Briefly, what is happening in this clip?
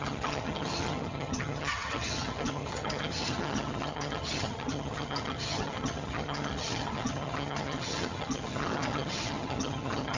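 Several antique stationary gas engines, hit-and-miss types among them, running together.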